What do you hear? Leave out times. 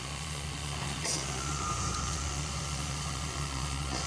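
Off-road Jeep engine running steadily at low revs as it crawls toward the edge of a steep downhill slope.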